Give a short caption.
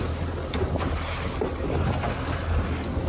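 Fishing boat's engine running steadily while under way, with wind on the microphone and the sea washing along the hull.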